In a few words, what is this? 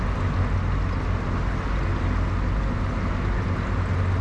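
background noise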